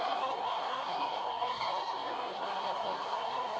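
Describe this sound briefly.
Sound modules of radio-controlled model trucks playing a truck engine sound with a reversing beeper, steady throughout.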